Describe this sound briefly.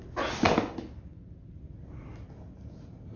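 Cardboard laptop box being lifted and turned on edge by hand.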